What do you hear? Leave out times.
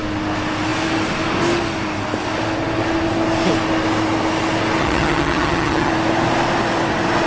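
Toyota Tacoma's engine running under load as it crawls over rock.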